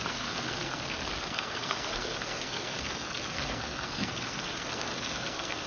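Hot oil sizzling steadily in a deep fryer as food fries, a dense hiss with fine crackles.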